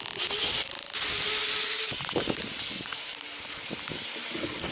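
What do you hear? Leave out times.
Short bursts of rustling and scraping from wooden sticks and dry brush being handled, with a few sharp knocks and clicks between them.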